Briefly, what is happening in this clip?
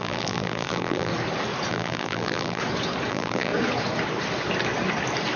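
A steady, quiet trickle of running water, with a few faint clicks over it.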